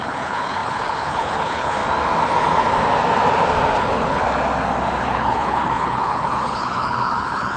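A vehicle driving past: a rushing noise that swells to a peak about two and a half to three and a half seconds in, then fades away.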